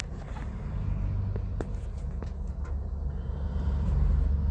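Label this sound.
car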